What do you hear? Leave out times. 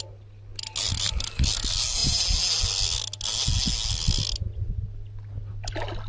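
Fishing reel ratcheting in stretches as a carp is played on the rod.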